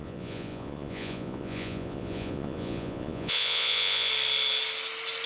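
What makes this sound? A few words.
angle grinder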